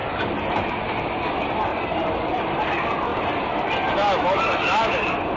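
Bumper-car ride in motion: a loud, steady rumble of the cars running, with voices calling out over it and a wavering cry about four seconds in.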